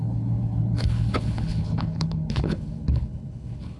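Several sharp clicks and taps over a low steady hum, the loudest right at the start and about three seconds in.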